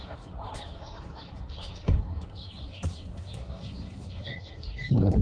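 Songbirds chirping outdoors, with a sharp tap about one and a half seconds in and a lighter one a second later. A loud rush of noise comes in near the end.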